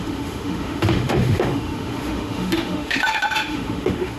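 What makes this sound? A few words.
ice cubes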